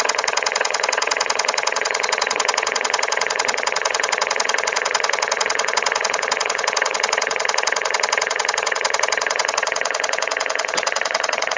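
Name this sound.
compressed-air motor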